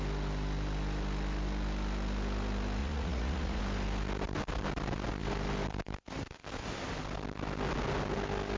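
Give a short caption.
Quadcopter's electric motors and propellers buzzing steadily in flight, heard through a camera mounted on the craft.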